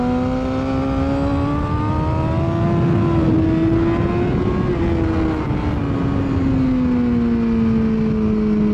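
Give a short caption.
2016 BMW S1000RR's inline-four engine at racing speed, its revs climbing, falling away and climbing again through the lap.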